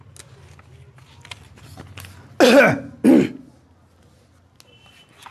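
A man clearing his throat with two short coughs, a little over two seconds in.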